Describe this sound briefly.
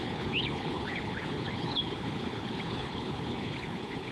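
Wild birds giving scattered short chirps and whistles over a steady low rushing noise and a steady high hiss.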